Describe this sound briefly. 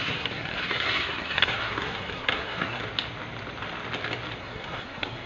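Fingertips pressing and crumbling powdered gym chalk on a flat surface.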